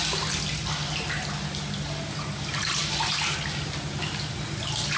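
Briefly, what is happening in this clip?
Bathwater sloshing and splashing as a person moves and turns over in a partly filled bathtub.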